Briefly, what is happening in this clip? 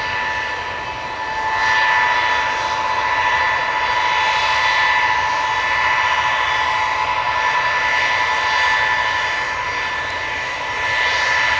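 The three Soloviev D-30KU-154 turbofans of a Tupolev Tu-154M whining steadily at taxi power: two steady high tones over a continuous rushing hiss, swelling and easing a little in level.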